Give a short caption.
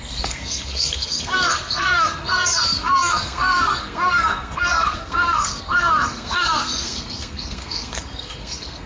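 Wild birds calling in the park.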